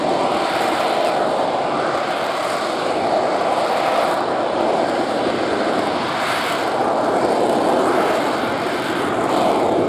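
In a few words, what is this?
jet engine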